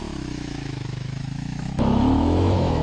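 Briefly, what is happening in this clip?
A KTM 400 EXC enduro bike's 400 cc four-stroke single-cylinder engine running under way, its pitch rising and falling with the throttle.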